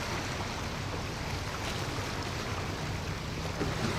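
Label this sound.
waves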